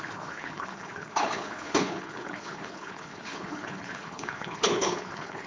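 Fish curry broth bubbling at a steady boil in an open metal kadai, with three sharp knocks about one and a half, two and four and a half seconds in.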